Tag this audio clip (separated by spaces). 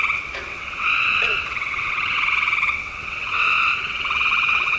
wetland wisconsin amphibians toads lake frogs swamp pond